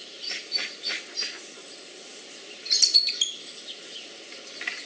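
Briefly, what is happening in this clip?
Ducklings peeping: short high chirps scattered throughout.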